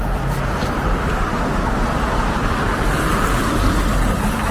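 Road traffic going by: a steady rush of car tyres and engines that swells about three seconds in as a car passes, over a low rumble.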